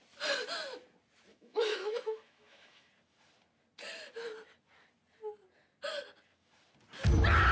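A person gasping and whimpering in short, separate breaths with silences between. About six and a half seconds in, a sudden very loud blast of sound cuts in and keeps going.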